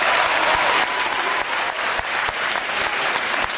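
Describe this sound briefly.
A large crowd applauding.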